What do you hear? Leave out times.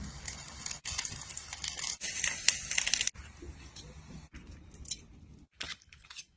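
Food being torn apart and eaten close to the microphone.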